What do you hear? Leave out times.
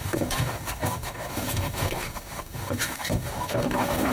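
Plastic evaporator fan motor shelf with its foam insulation being fitted against the back wall of a refrigerator freezer: scattered light plastic knocks and clicks with rubbing and scraping between them.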